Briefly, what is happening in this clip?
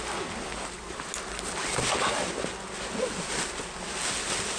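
Flies buzzing steadily.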